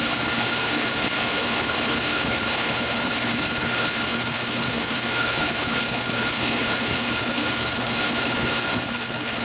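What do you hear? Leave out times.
AC TIG welding arc on aluminum during a weld pass: a steady buzzing hiss with a constant whine running under it.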